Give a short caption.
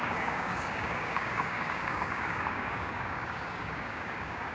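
Steady outdoor city noise: a continuous hum of traffic, with no single vehicle standing out.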